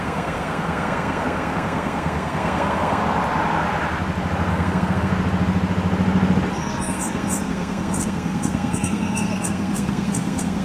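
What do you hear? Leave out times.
Road traffic rumbling steadily in the background.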